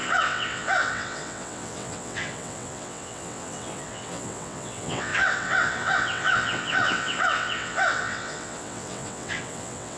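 A bird calling in a quick series of harsh, evenly repeated notes, about two or three a second, in two bouts: one that trails off about half a second in, and another from about four and a half to seven and a half seconds in.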